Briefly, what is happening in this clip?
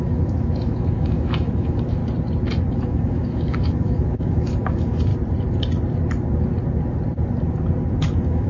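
A person chewing and smacking while eating salmon dipped in melted butter, with scattered short wet clicks of the mouth and fingers over a steady low hum.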